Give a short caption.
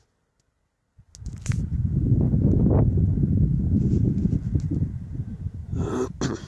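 Wind buffeting the camera's microphone in gusts.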